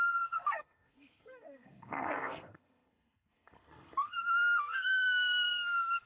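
Wolf whining in long, high-pitched whines: one trails off just under a second in, another runs from about four to six seconds with a small upward step partway, and short whines follow near the end. A short rough, noisy sound comes about two seconds in.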